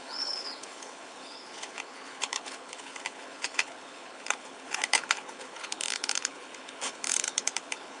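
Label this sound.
cable tie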